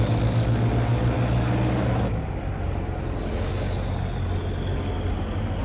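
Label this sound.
ship engine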